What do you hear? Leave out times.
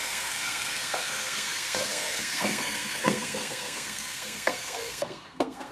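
Onion, green chile and diced tomato sizzling in a hot frying pan as a wooden spoon stirs them.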